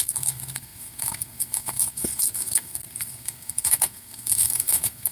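Plastic joints of a Marvel Legends action figure clicking as its arms are worked. The clicks are irregular, with the loudest snap about five seconds in.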